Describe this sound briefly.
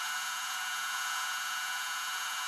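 Rollback tow truck's hydraulic winch running under load, a steady high whine with several tones, as it drags a pickup up the bed. It starts abruptly as the winch is engaged.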